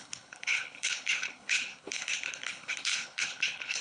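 Steel socket being fitted onto and worked on a Gedore ratchet's square drive: a quick, uneven series of sharp metal clicks, about four or five a second.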